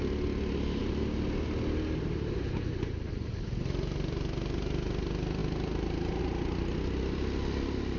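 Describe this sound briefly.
Go-kart engine running hard through laps, close up, its pitch rising and falling as the throttle opens and closes through the corners.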